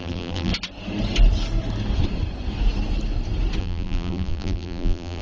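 Cat 140H motor grader's diesel engine running steadily as its V-plow pushes snow and water, with an even hiss over the low rumble. Two sharp knocks, one about half a second in and one near the end.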